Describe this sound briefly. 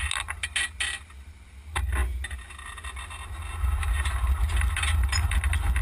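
Golf cart driving, heard from a camera mounted on the cart, with heavy low wind rumble over the microphone.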